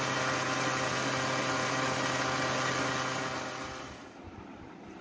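Electric blender running at a steady speed, blending oats, nuts, dates and water into a smoothie, with a steady low hum under its whirr. The sound falls away about four seconds in.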